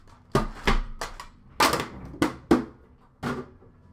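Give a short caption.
A metal hockey card tin being handled, opened and emptied, with its packs set down on a glass shelf. It makes a string of about nine sharp clicks and knocks.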